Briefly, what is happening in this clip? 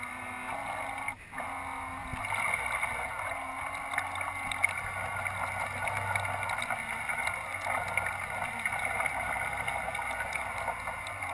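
Radio-controlled model ship's motors and propellers running with a steady whine, with water noise around the hull.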